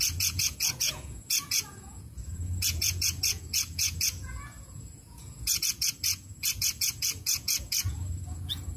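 Pelanduk bukit, a babbler, singing: fast runs of sharp, evenly repeated high notes, about six a second, in three bursts of one to two seconds with short pauses between.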